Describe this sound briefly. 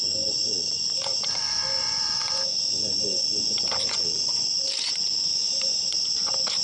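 Steady, high-pitched chorus of crickets or similar night insects in the forest canopy.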